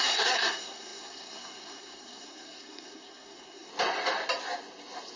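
Chopped onions sizzling in olive oil in a hot sauté pan, a steady faint hiss, with two louder bursts of sizzling and stirring, one just after the start and one about three and a half seconds in, as a spatula turns them.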